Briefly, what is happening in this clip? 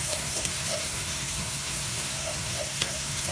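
Crab pieces, garlic and sausage sizzling steadily in a hot stainless steel wok as they sauté, with a few faint ticks now and then.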